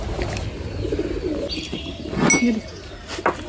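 A steel pestle clinks once against a steel mortar holding jujubes, a short metallic ring about two-thirds of the way through, followed by a softer tap; faint bird calls sit in the background.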